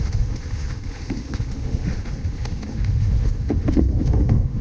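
Wind buffeting the microphone of a camera on a cyclocross bike being raced, with scattered clicks and rattles from the bike over rough ground; the rumble grows louder and the clicks thicker about halfway through.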